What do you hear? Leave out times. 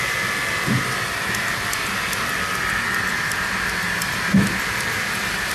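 Grooming scissors snipping through a dog's coat in faint, irregular little clicks, over a steady mechanical hum, with a few soft low thumps.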